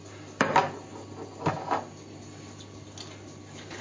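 A few short knocks as a sesame oil bottle is handled and put down on the counter, about half a second in and again near one and a half seconds in, then faint rubbing and squishing of hands kneading crumbly rice-cake dough.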